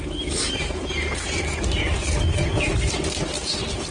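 Small birds chirping in many short, high calls, over a steady low rumble on the microphone.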